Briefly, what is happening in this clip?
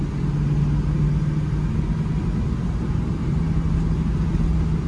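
Inside the cabin of a 2000 Land Rover Discovery V8 on the move: steady low engine and road rumble.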